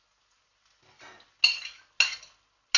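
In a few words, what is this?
frying egg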